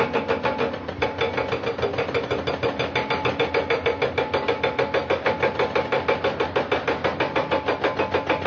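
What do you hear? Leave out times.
Excavator-mounted hydraulic rock breaker hammering rock in rapid, steady blows, over the diesel engines of tracked excavators.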